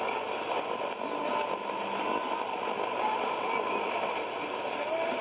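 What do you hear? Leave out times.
Sony ICF-2001D shortwave receiver playing a weak AM signal on 6160 kHz: steady static and noise at an even level, with faint broadcast audio buried under it.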